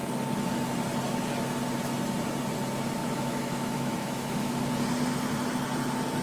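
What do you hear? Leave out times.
Fire engine's motor running steadily, a continuous unbroken drone with a steady hum.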